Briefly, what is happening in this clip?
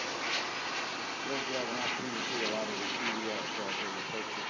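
Small gas turbine engine of a radio-controlled T-33 model jet flying past overhead, a steady rushing jet noise.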